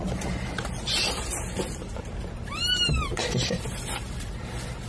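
A newborn kitten mewing once, a single high cry that rises and falls about three seconds in, with a few soft clicks around it.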